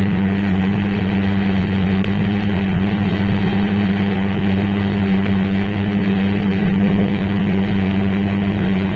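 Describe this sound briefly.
A small motor humming steadily under an even hiss.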